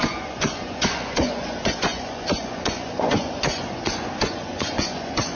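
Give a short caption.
Several sledgehammers striking the head of a steel stake in turn, metal on metal.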